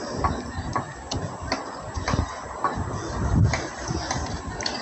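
Light clicks recurring about twice a second, with one dull thump about three and a half seconds in.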